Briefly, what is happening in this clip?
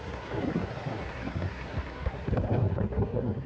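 Vintage tractor engines running under load as they pull ploughs through the field, with wind buffeting the microphone.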